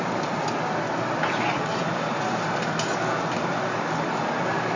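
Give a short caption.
Steady background noise of a street food stall, an even hiss with a few light clicks.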